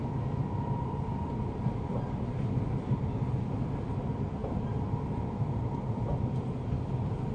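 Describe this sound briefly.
Interior running noise of a Siemens C651 metro train on elevated track: a steady rumble of wheels on rail under a traction-motor whine.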